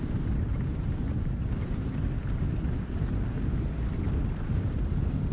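Wind buffeting the camera microphone over a mountain bike's tyres rumbling on loose gravel, a steady noise at descending speed.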